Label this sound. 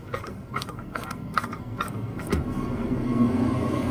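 ratchet wrench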